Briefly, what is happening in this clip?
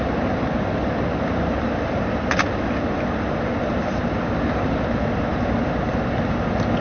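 Steady running noise heard inside a Mercedes-Benz O-500RSDD double-decker coach cruising on the highway: tyre and road noise mixed with the engine's hum. A few short clicks or rattles cut through.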